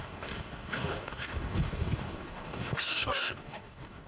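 Footsteps and rustling in forest undergrowth as people shift and crouch behind a tree, with scattered dull thuds and a louder brushing rustle about three seconds in.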